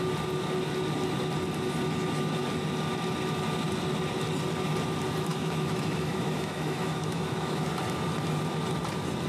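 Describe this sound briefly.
Steady cabin noise of an Airbus A320-232 taxiing, its IAE V2500 engines at idle: an even rush with a steady whine that sinks slightly in pitch.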